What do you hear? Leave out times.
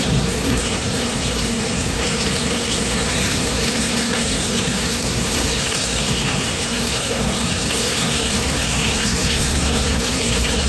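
Flour-dredged cod pieces frying in canola oil in a nonstick pan.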